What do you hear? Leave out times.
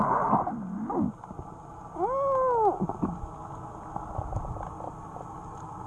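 Underwater sound from a camera held below the surface during a freedive.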